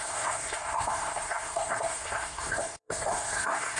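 Beaten eggs sizzling faintly in a hot oiled non-stick frying pan as they set, a soft steady hiss with small crackles. The sound cuts out for a moment about three seconds in.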